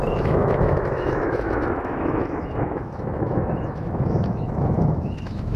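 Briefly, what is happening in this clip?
Outdoor ambience.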